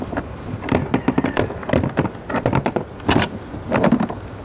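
Plastic latches of a hard rifle case being unsnapped, with the case being handled: a series of sharp clicks and clacks, some in quick pairs and clusters.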